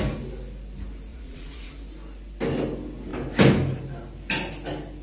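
Knocks and scrapes of metal as the base of a gas stove is handled, like a drawer or panel being worked, with the sharpest knock about three and a half seconds in.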